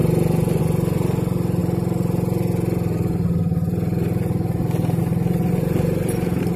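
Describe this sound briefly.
Motorcycle engine running at a steady pitch, heard from on the moving bike.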